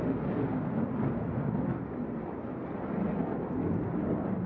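Jet noise from an F/A-18 fighter flying overhead: a steady, deep rumble.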